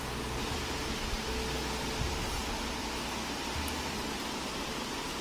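Steady low hum with a hiss of background noise.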